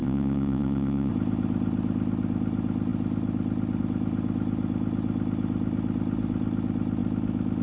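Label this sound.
diesel engine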